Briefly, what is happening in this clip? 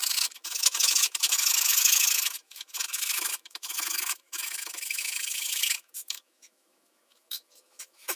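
Circuit board from a Samsung CRT TV being cut apart by hand: spells of noisy cutting strokes broken by short pauses.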